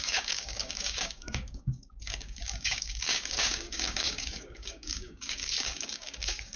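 Foil wrappers of 2018-19 Panini Court Kings basketball card packs being torn open and crinkled by hand: an irregular run of crackling, rustling and tearing.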